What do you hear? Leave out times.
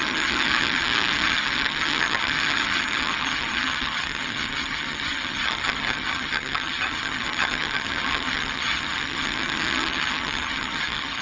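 600 XRS snowmobile running at speed along a trail, a steady engine drone with the note rising and falling a little with the throttle.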